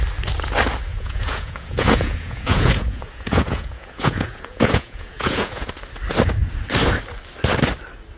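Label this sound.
footsteps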